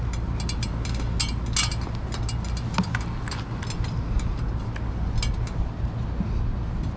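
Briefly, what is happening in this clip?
A microfiber towel wiping over an RV's painted front cap, with scattered light clicks and ticks over a steady low rumble.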